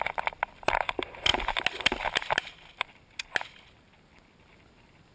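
Footsteps crunching through dry grass and brush: a quick, irregular run of crackles that stops about three and a half seconds in.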